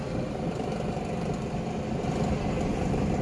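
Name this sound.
boat engine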